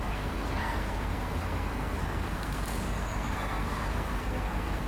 Unit 1410/149 Cope St, Waterloo NSW, Australia - Reggae
Recorded with Zoom pro mic, residents walking alone Cope St